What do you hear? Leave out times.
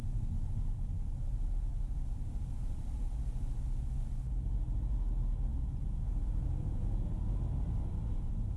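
Steady low rumble of a 2022 Mazda3 hatchback on the move: road noise and its 2.0-litre SKYACTIV-G four-cylinder engine running at a constant pace.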